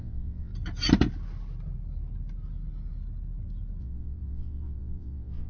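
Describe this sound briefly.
Small clicks and clinks of a hand tool against the steering rack and tie rod end of a 2001 Acura MDX during rack-and-pinion boot work.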